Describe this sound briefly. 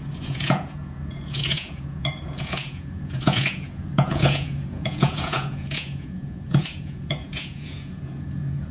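Metal kitchen scissors snipping kimchi in a ceramic bowl.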